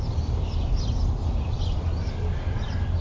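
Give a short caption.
Outdoor ambience of many short, high bird chirps over a steady low rumble.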